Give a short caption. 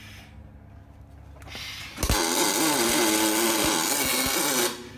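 Pulsed MIG welding arc on aluminum from a Miller XMT304 with an Optima pulse box, under pure argon.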